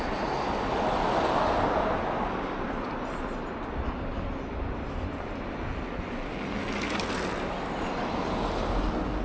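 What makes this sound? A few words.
traffic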